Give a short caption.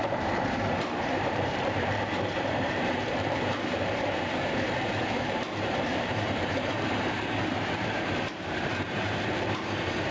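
Rotary pleating machine running steadily, its grooved rollers scoring filter media and folding it into pleats with a continuous mechanical running noise.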